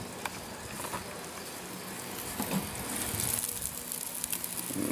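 Bacon-wrapped chicken breasts sizzling and crackling on a charcoal grill grate, getting louder about halfway through.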